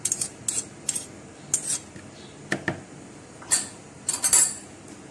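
Metal spoon clicking and scraping against a plastic mixing bowl in about eight short, irregular strokes as a spoonful of butter is knocked off into the flour.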